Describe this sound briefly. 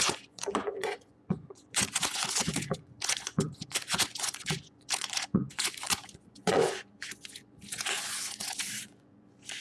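Foil wrappers of Panini Prizm trading-card packs crinkling and tearing as they are handled and ripped open by hand.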